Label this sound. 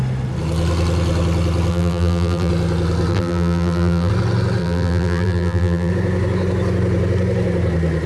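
car engine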